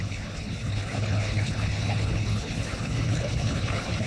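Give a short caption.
Wetland water ambience.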